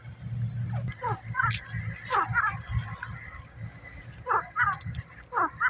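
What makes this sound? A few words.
francolin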